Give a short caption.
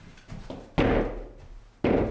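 Wooden side panel being knocked and shoved into place against a plywood desk frame: a series of thuds and knocks, about five.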